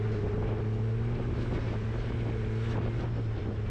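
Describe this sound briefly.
A 4x4's engine running steadily as it drives a dirt track, with tyre noise and small knocks from the rough ground and wind buffeting the outside-mounted microphone.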